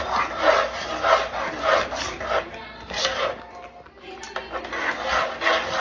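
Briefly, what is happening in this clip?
A spoon stirring and scraping thick, cooking maja blanca in a pot: a steady run of rasping strokes.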